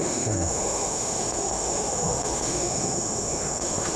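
Steady high-pitched chorus of insects in the woods, with a few faint clicks.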